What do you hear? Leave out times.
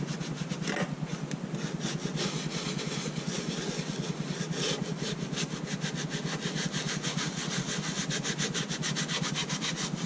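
A hand-held abrasive pad rubbing rust and old paint off a tin box lid in quick back-and-forth strokes, a steady scratchy scraping.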